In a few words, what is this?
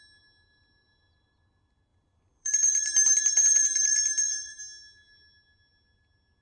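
altar bell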